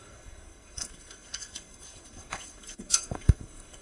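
Light metallic clicks and taps of small bolts and hand tools being handled on a diesel engine, with a couple of sharper knocks about three seconds in.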